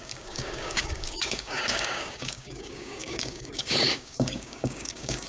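Thick biscuit batter being stirred with a spoon in a bowl: irregular soft, wet pats and scrapes, with a louder swish about four seconds in.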